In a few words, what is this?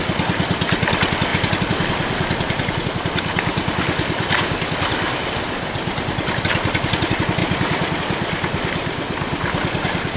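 boat engine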